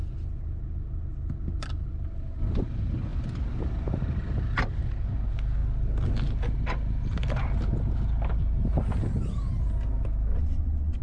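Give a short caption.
Alfa Romeo Giulietta's 1.75 TBi turbocharged four-cylinder petrol engine idling steadily with a low rumble, with scattered clicks and knocks from the car's doors and trim being handled.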